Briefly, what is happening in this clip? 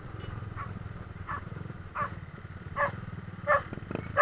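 Dirt bike engine running at low, varying throttle along a trail.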